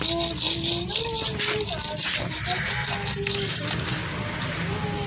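Scales being scraped off a large grass carp by hand: a string of short scrapes and clicks at irregular intervals.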